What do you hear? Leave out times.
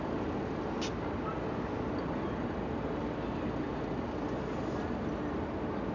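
Steady low rumble of harbour background noise with a faint continuous hum, likely carried from the departing cruise ship and the surrounding docks.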